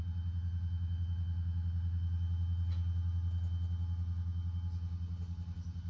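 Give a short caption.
Maintenance-of-way cars of a freight work train rolling slowly past at close range: a steady low rumble with a faint high steady tone over it and a couple of brief clicks.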